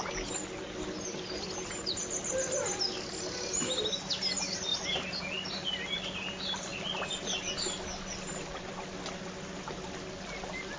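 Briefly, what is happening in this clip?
Gram-flour pakoras deep-frying in a pan of hot oil, a steady sizzle. Small birds chirp and trill in quick high runs over it, coming and going, with a low steady hum underneath.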